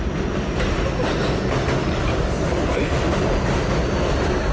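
New York City subway N train pulling into an elevated station and running along the platform. A steady rumble is broken by several short clacks of wheels over rail joints.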